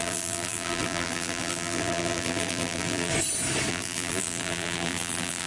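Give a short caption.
Union Pacific coal train passing: the steady noise of the hopper cars' wheels running on the rails.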